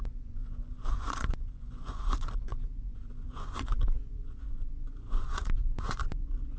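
A white plastic knife slicing through kinetic sand, about seven strokes, each a short grainy crunch with a sharp click of the blade.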